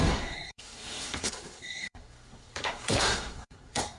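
Car door opened by its handle with a loud thunk just after the start, and a short high beep heard twice. Another loud door thud comes about three seconds in, among abrupt edit cuts.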